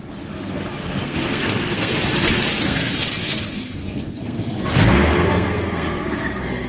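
A motor car running, a steady low engine hum with road noise, swelling louder for a moment about four and a half seconds in.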